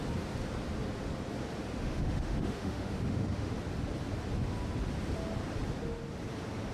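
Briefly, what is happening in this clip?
Steady rushing of river water, with wind buffeting the microphone in low, uneven rumbles.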